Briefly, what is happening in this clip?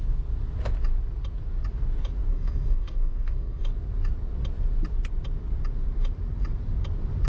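Car driving on a city road: a steady low rumble of tyres and engine.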